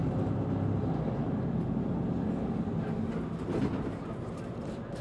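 Mercedes-Benz Citaro C2 city bus engine idling steadily while the bus stands at a stop. A short, louder noise comes nearly four seconds in, and a few brief hisses near the end.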